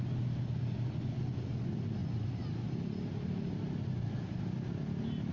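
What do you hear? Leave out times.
Street traffic: motorcycle and car engines running steadily, with a continuous wash of road noise.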